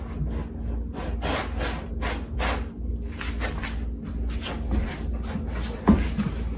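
A tabby cat digging in a plastic litter box, its paws raking the cat litter in a run of short scratching strokes, with one thump about five and a half seconds in.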